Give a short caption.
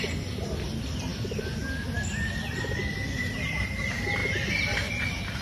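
Wild birds calling and singing over a steady low outdoor background hum.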